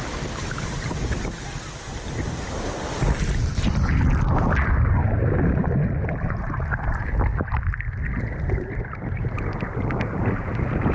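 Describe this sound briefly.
Surf and swash washing over wet sand, with wind buffeting the microphone.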